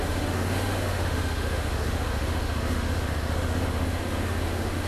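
Yamaha Ténéré 700's parallel-twin engine running steadily, with no revving up or down.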